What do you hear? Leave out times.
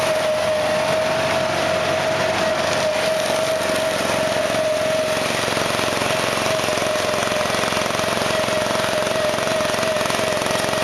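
Small engine of a ride-on amusement-park car running at a steady speed, an even drone that holds one pitch over a wash of running noise.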